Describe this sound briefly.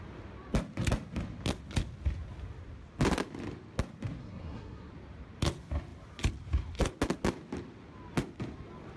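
Fireworks display.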